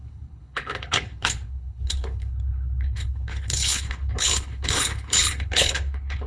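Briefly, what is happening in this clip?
Socket ratchet clicking in short, irregular runs as bolts on the shifter cable bracket at the transmission are turned.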